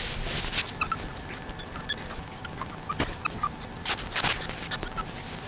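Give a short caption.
Marker pen drawing on a whiteboard, faint.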